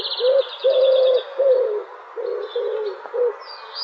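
A pigeon cooing: a run of short, low, wavering notes, about three a second, with small birds chirping and trilling higher up.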